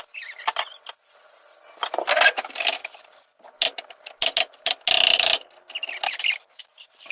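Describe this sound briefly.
Irregular clacks, scrapes and rattles of wooden cat-tree parts being handled and fitted together by hand.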